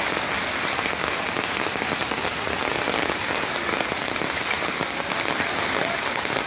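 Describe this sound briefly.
Steady heavy rain, with many separate raindrops striking close to the microphone as sharp ticks.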